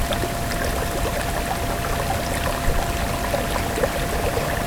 neoscenes: changing the course of nature